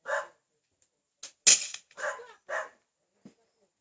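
German shepherd barking: one short bark near the start, then three in quick succession around the middle.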